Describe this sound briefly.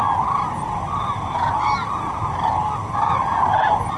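A large flock of common cranes calling in flight.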